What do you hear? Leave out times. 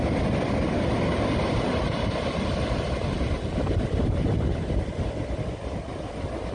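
Surf on a sandy beach.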